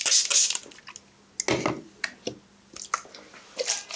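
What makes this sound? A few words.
squeeze bottle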